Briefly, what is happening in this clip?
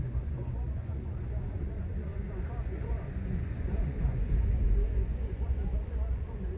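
A car driving on city streets: a steady low engine and tyre rumble that rises and falls slightly as it goes.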